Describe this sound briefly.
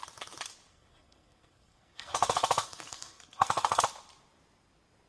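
Airsoft electric guns firing on full auto.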